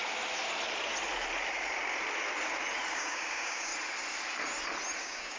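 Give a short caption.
A dense, steady wall of chatter from a very large flock of birds calling all at once.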